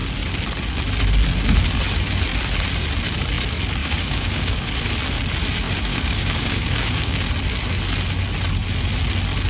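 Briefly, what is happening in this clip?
Heavy storm rain and wind driving against a moving car, with steady tyre and road noise.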